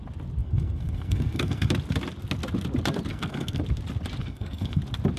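Freshly caught fish tipped out of a net bag onto a wet checker-plate boat deck, flopping and slapping against it in an irregular patter of wet slaps that thickens about one and a half seconds in.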